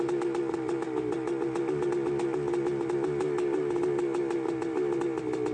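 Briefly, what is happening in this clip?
A 2002 Kawasaki KX500's single-cylinder two-stroke engine idles steadily just after a cold start, on a freshly rebuilt top end.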